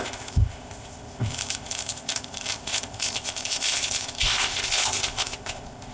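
Plastic wrapper of a Panini Contenders basketball card pack crinkling and tearing as it is opened by hand, with the cards sliding out. The crackles come in short bursts, loudest about four and a half seconds in.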